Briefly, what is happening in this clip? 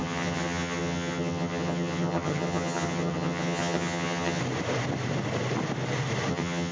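Passenger express train running steadily, heard from on board: a continuous rumble of the coaches' wheels on the rails.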